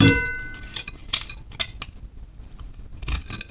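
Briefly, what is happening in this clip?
A small serrated knife scraping a wax pillar candle in quick repeated strokes, the wax shavings scratching and crumbling onto a glass plate.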